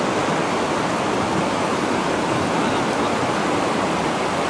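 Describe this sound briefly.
Whitewater river rapids rushing steadily over rocks.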